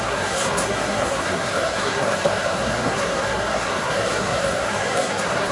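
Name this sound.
ambient noise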